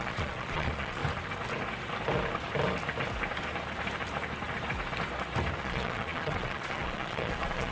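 Shrimp sizzling in butter in a frying pan: a steady crackle, with a few sharp clicks as tongs turn the shrimp.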